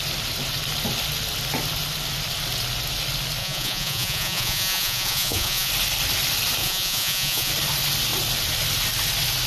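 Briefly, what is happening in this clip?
Chicken karahi (chicken pieces and onions in oil) sizzling in a metal pan while a wooden spatula stirs it, with light scrapes and clicks of the spatula on the pan.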